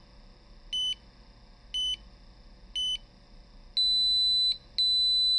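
Piezo buzzer on an Arduino microwave-timer controller sounding four short beeps about a second apart, then two longer, higher beeps, as the countdown runs out and the cycle ends.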